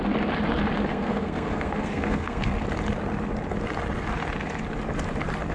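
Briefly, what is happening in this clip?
Mountain bike rolling along a rocky dirt singletrack: continuous tyre noise on gravel and stones with several sharp knocks as the bike hits bumps, mixed with wind on the microphone.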